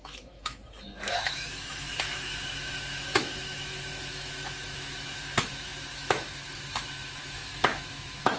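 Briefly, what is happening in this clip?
Cleaver chopping through a large carp on a chopping block.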